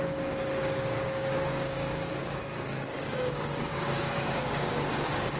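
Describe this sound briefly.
Engine-driven compressed earth block machines running.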